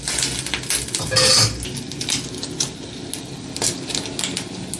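A steel bowl and spoon clinking and scraping against an aluminium kadai as beaten egg is poured in and spread out, in irregular clicks with one longer scrape about one and a half seconds in. The egg sizzles faintly in the hot oil underneath.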